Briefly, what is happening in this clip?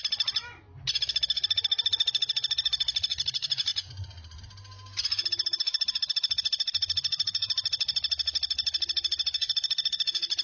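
Common flameback woodpecker (pelatuk bawang) calling in long, very fast rattling trills.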